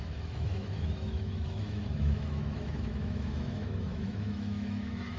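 Loud, steady low-pitched droning noise from amplified instruments, with a faint wavering whistle about a second in.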